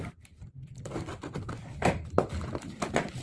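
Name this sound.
plastic packaging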